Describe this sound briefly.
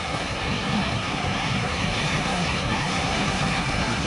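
Heavy diesel farm machinery running with a steady drone.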